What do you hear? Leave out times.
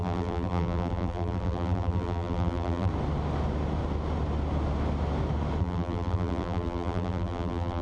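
Piper Cub's engine and propeller running steadily at takeoff power through the takeoff roll, liftoff and climb: a low drone under a steady rush of air.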